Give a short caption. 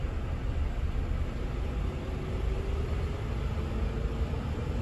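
Scania K360IB coach under way, heard from inside: a steady low drone of engine and road noise.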